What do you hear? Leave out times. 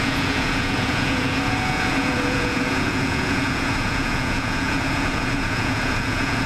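Single-engine float plane in flight: a steady engine and propeller drone over rushing airflow, holding even throughout.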